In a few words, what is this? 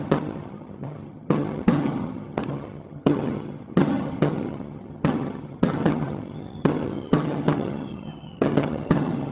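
fireworks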